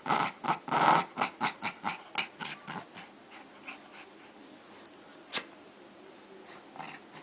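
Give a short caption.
Small dogs growling in a tug-of-war over a rope toy.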